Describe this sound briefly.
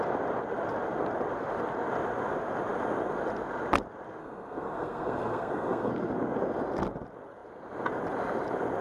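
Steady rushing of wind on a bicycle-mounted camera's microphone, mixed with tyre noise on the asphalt trail as the bike rolls along.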